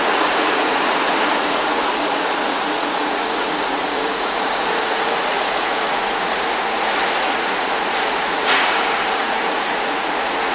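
Steady industrial background noise of a factory floor, an even loud hiss with faint hum tones running under it, and one sharp click about eight seconds in.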